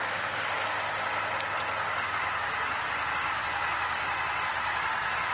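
2019 Indian FTR 1200's liquid-cooled V-twin idling steadily, just after being started. A brief flare in the first moment settles into an even idle.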